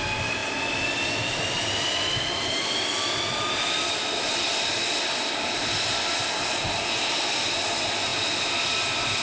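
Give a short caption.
F-35B's F135 jet engine running up in a tethered hover-pit test.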